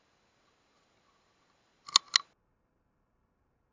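Two sharp clicks about a fifth of a second apart, a little past the middle, over a faint hiss.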